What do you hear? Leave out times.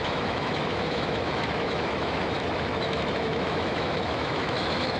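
Car driving along a road: steady engine and tyre noise.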